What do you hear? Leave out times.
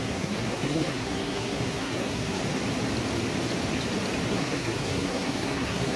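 Steady rushing and splashing of water pouring from an inlet pipe into a fish pond.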